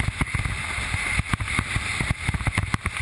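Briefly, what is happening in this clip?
Windsurf board sailing fast over choppy water, with wind rushing over the camera microphone and spray hissing. Rapid, irregular slaps and knocks as the hull skips across the chop.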